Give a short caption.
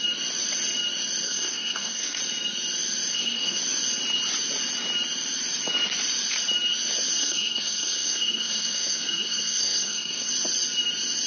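Insect chorus, such as tropical cicadas: a shrill, continuous high-pitched drone that pulses in a slow, even rhythm over a steady high tone. A few faint rustles or clicks come through now and then.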